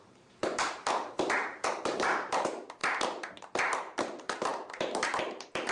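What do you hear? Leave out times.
A slow clap building into applause.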